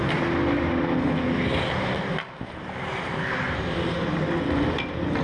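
Ice hockey play close to the net: a steady rush of skates scraping the ice, broken by three sharp clacks of stick and puck spread through the moment.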